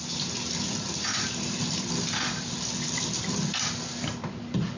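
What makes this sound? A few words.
kitchen faucet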